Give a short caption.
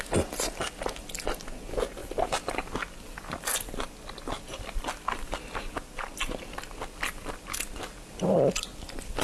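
Close-miked eating: biting into a whole marinated shrimp and chewing it, the shell crunching, with a dense run of small crisp clicks and wet mouth sounds.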